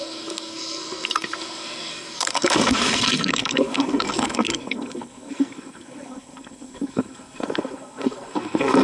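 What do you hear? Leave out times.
Swimming-pool water splashing and gurgling around a camera dipped underwater, with scattered sharp clicks.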